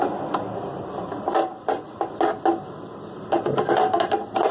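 A DeWalt 20V lithium-ion battery pack being worked and pushed onto its charger: a series of sharp hard-plastic clicks and knocks, several close together near the end.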